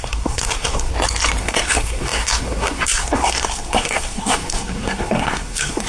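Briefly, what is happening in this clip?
Close-miked chewing of a mouthful of rice and fried salmon, with many short wet clicks and crunches from the mouth.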